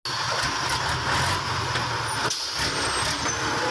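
Heavy log truck's engine labouring under a full load of timber on a steep muddy climb, with loud engine noise that cuts in just after the start and breaks off briefly about halfway through before carrying on.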